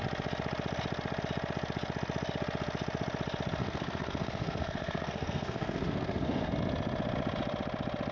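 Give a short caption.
5 hp Briggs & Stratton single-cylinder lawnmower engine running on a motorized bicycle.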